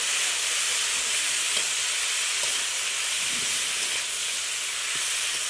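Drumstick pieces, potatoes and tomatoes sizzling steadily in hot oil in a wok while being stirred with a metal spatula, sautéed together with a ground spice paste.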